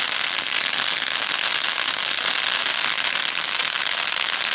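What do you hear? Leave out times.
Dominator 'Insane Intensity' 500-gram firework fountain burning, a dense continuous crackle of popping sparks over a hissing spray.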